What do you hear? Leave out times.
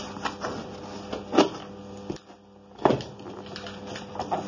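Corrugated cardboard box being torn and bent open by hand: irregular rips and crackles.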